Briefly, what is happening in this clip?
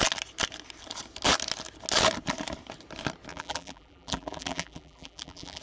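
Wrapper of a 2021 Donruss football card pack being torn open and crinkled by hand.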